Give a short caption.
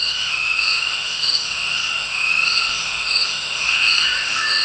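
Night ambience of crickets chirping, fading in.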